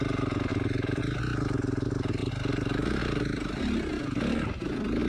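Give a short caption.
Dirt bike engine running as the bike is ridden up a grassy slope.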